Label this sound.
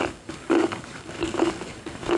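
person chewing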